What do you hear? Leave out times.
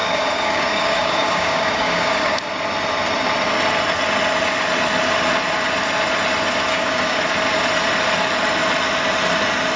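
Metal lathe taking a heavy boring cut inside a 4140 steel hollow-bar bush with a boring bar. The noise is loud and steady.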